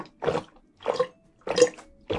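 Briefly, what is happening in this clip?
Close-miked chewing of a mouthful of sauce-soaked rice wrapped in roasted seaweed: wet smacking mouth sounds with many quick, irregular clicks and crunches.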